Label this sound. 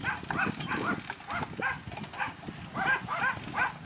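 animal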